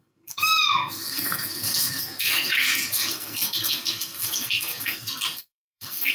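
A young kitten gives one short meow about half a second in, followed by a few seconds of scratchy noise with short clicks.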